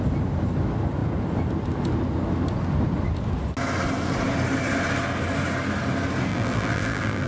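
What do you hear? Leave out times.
A Zillertalbahn narrow-gauge train running along the line, heard from aboard as a steady rumble of wheels on the rails.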